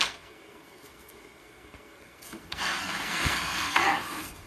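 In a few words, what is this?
laserdisc player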